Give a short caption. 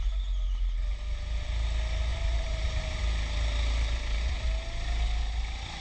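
Indoor racing go-kart driven at speed, heard from on board. Its motor's pitch rises and falls as it speeds up and slows, over a heavy low rumble.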